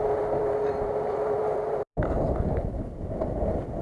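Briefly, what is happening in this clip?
Engines of off-road 4x4 SUVs running as they drive through snow and an icy river crossing.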